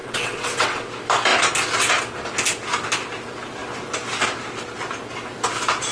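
Umbrella cockatoo chewing at a cardboard tube with her beak: faint, irregular crunching and crackling, in a busy cluster about one and a half seconds in and again near the end.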